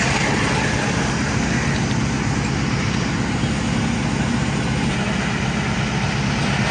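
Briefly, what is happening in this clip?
Engine idling steadily.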